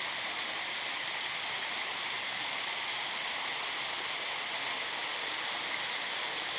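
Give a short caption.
Water of a small waterfall rushing steadily over rock slabs.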